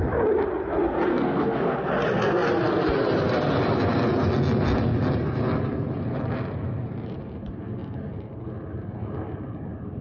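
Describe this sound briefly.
Pair of military jets passing overhead.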